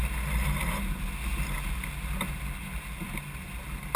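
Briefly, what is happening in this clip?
Sailboat under sail, heeling and making way: a steady low rush of wind on the microphone and water along the hull.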